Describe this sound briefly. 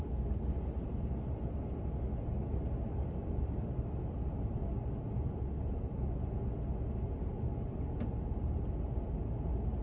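Scania Omnilink bus cruising at highway speed, heard from inside the driver's cab: a steady low drone of the moving bus that stays even throughout.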